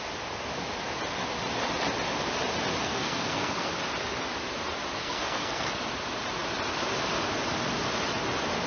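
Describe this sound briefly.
Small Caspian Sea waves washing over the rock riprap at the foot of a seawall.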